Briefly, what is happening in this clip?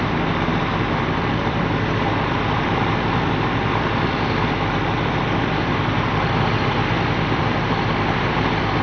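Diesel engine of farm harvest machinery running steadily, an even sound that doesn't change.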